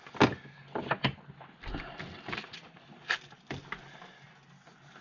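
Handling noise from a nylon knife sheath: a series of sharp clicks and knocks with light rustling as a fixed-blade knife is worked loose and drawn out, with one dull thump about one and a half seconds in.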